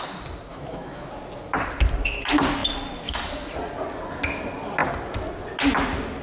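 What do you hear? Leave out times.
Table tennis ball clicking sharply off the rackets and the table, in short clusters of hits with pauses between.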